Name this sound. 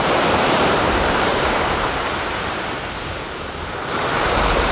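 ocean waves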